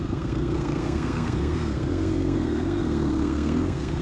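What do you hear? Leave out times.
2022 GasGas EX250F single-cylinder four-stroke dirt-bike engine running continuously on a trail ride, its pitch wavering up and down with the throttle.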